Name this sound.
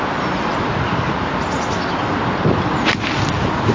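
golf shot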